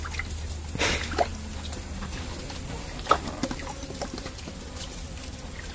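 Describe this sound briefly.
Water splashing and dripping in a small pool where vervet monkeys are playing.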